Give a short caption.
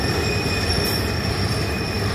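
Norfolk Southern rail-train flatcars loaded with strings of welded rail rolling past: a steady rumble of steel wheels on the rails with a continuous high-pitched wheel squeal.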